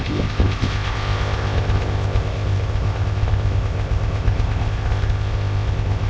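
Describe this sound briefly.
The 1961 International Harvester B250's 2.4-litre four-cylinder diesel engine running steadily under load as the tractor pulls a two-furrow trailed plough.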